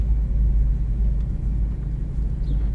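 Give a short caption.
Steady low rumble of a car driving on the road.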